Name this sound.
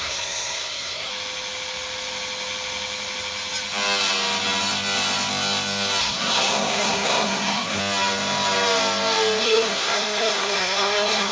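rotary tool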